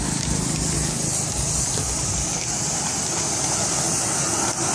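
Street traffic: a small motorbike's engine passing close by, its hum fading after a few seconds, then a pickup truck driving past, over a steady high hiss.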